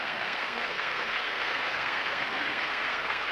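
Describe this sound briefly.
Studio audience applauding steadily after a correct password guess.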